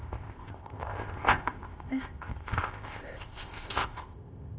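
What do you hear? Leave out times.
Cardboard door of an advent calendar being picked and torn open by fingers: scattered scratching and tearing with sharp clicks.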